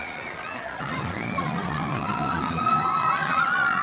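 Steel looping roller coaster train rumbling along its track, getting louder about a second in as it comes through, with many voices and shrieks of riders and onlookers over it.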